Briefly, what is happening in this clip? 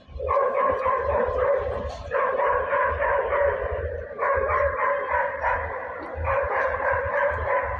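A dog barking over and over, in fast runs of barks broken by short pauses.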